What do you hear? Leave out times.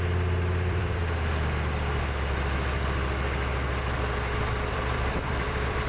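6.5-litre turbo-diesel V8 of a 1999 GMC 3500 pickup pulling the truck up to speed, heard from under the truck along with tyre and road noise.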